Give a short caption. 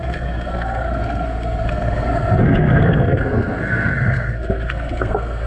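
Underwater sound of a scuba diver's breathing through the regulator.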